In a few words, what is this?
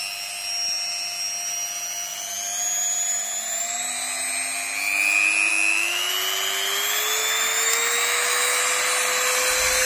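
rotary tool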